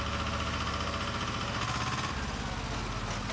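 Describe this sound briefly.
Engine of a Tomo Vinković TV 731 small tractor running steadily while it pushes snow with a front blade. The note swells and dips a little as the load changes.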